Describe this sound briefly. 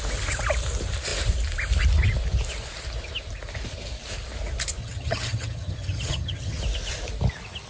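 A flock of young Saxony ducks quacking and calling now and then, some calls sliding down in pitch.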